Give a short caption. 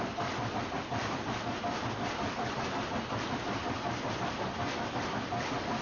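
JS-class steam locomotive working under load.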